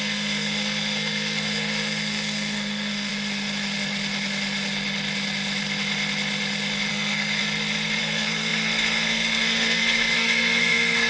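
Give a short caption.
Motorcycle engine running at motorway speed, heard from on board.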